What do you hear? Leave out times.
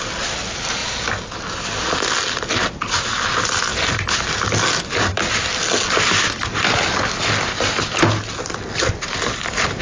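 Slime being pressed, squished and poked by hand: rapid wet crackling and popping clicks.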